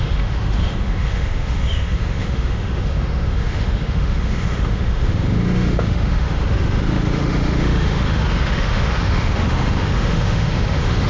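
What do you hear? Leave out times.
Road traffic noise, a steady low rumble of passing vehicles.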